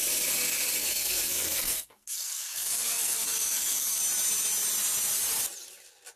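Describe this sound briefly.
Angle grinder with an abrasive cutting disc cutting through a rusty steel strip: a high whine with gritty cutting noise.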